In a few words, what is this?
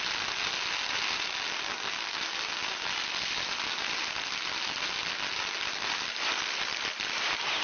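firecracker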